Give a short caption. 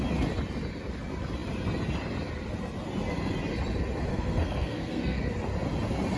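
Freight train of tank cars and centerbeam flatcars rolling past at close range: steady rumble of steel wheels on rail with clatter from the cars and a thin ringing squeal from the wheels.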